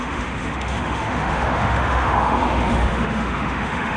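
Road traffic: a car passing on the road alongside, its tyre and engine noise swelling about two seconds in and then easing off.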